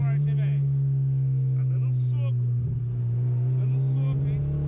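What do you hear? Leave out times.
Chevrolet Chevette's four-cylinder engine heard from inside the cabin while driving.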